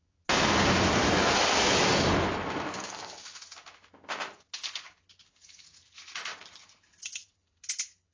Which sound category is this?
Sound effects > Objects / House appliances